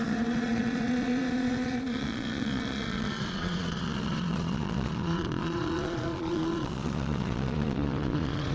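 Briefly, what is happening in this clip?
1970 BMW 2002 race car's four-cylinder engine running hard, heard from inside the car.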